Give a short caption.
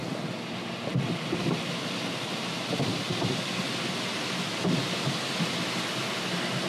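Automatic car wash heard from inside the car.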